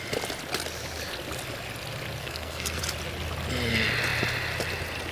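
Shallow stream water running steadily, with a few light clicks and splashes as a small trout is handled in a landing net held in the water.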